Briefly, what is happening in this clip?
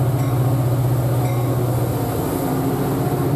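Coaster commuter train led by an EMD F40PH diesel locomotive passing.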